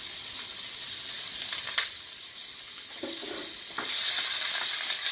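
Bacon pieces sizzling in hot olive oil in a stainless steel sauté pan, a steady hiss that grows louder about four seconds in. Two sharp knocks come as a wooden spoon stirs them in the pan.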